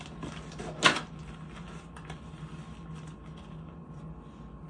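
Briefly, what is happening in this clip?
Disposable exam gloves being pulled off: a few soft rustles and light clicks.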